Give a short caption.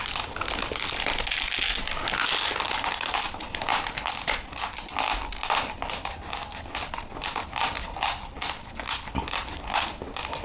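A hand digging and stirring through raw rice grains inside a plastic rice bag: the grains shift and trickle and the plastic crinkles, a dense run of small crackles with louder spells.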